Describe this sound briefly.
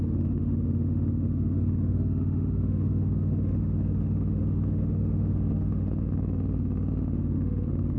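Triumph Scrambler 1200 XC's 1200 cc parallel-twin engine running at a steady throttle while riding.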